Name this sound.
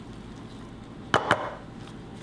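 cooking spray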